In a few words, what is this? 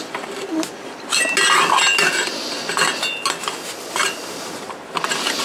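hammer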